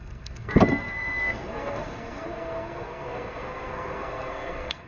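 A thump and a short high beep, then a car's electric motor whining up in pitch and running steadily for about three seconds before stopping with a click.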